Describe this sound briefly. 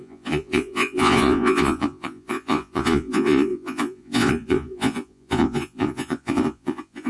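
Two Beyblades, one with a metal wheel, spinning against each other in a plastic dish stadium: a steady rattling hum with rapid irregular clicks as they knock together.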